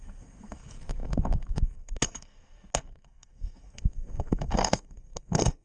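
Footsteps crunching and scuffing through dry grass and brush, with irregular knocks and scrapes from the shotgun and its mounted camera being carried. A couple of short rushing swishes near the end.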